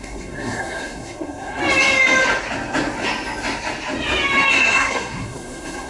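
Puppies whimpering in high, drawn-out whines: a faint one about half a second in, then two longer ones about one and a half and four and a half seconds in, each falling a little in pitch.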